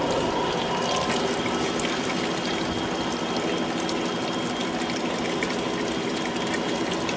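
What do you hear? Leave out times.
Vincent screw press with its hopper breaker bar running steadily on tomatoes and oranges, giving a constant mechanical churning noise with a faint high whine and scattered clicks. Pressed juice splashes into a bucket under the press.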